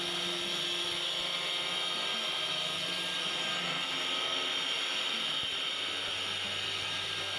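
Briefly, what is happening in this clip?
Handheld electric stone cutter cutting through a stone floor slab.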